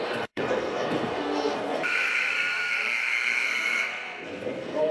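Gymnasium scoreboard horn sounding one steady blast of about two seconds, starting a little after halfway, as the game clock runs out. Crowd voices and court noise run around it.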